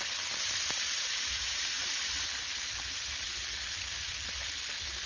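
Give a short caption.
Fish frying in hot oil.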